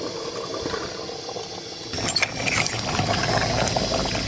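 Masala gravy poured onto fried chicken in an aluminium pressure cooker and stirred with a metal spoon: wet sizzling and sloshing, louder from about two seconds in, with a few clinks of the spoon against the pot.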